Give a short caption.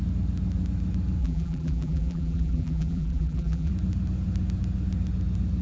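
Vehicle engine idling, a steady low hum.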